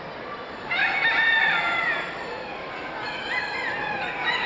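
Roosters crowing over a steady background din of a busy poultry show hall: one loud crow begins about a second in, a fainter crow follows around three seconds in, and another loud crow starts near the end.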